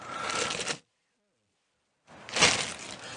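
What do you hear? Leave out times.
Plastic wrapping crinkling and tearing as stainless-steel cocktail shaker parts are unwrapped by hand, with a few light knocks.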